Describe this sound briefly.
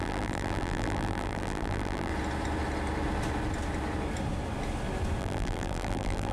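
Interior sound of a Scania N113CRB bus with a Voith automatic gearbox on the move: its rear-mounted six-cylinder diesel engine and drivetrain run steadily, their tones rising and falling as the bus changes speed.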